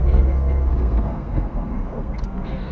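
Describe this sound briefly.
Car driving, heard from inside the cabin: a steady low engine and road rumble, its hum rising and falling in pitch as the car pulls away and changes speed.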